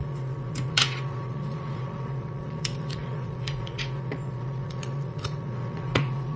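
Scattered sharp clicks and taps of USB plugs and small plastic meters being pulled out, set down and plugged in on a wooden table, the loudest about half a second in. A steady low hum runs underneath.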